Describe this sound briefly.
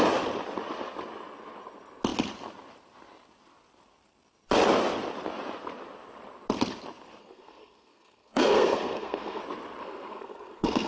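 Multi-shot aerial firework cake firing shot after shot.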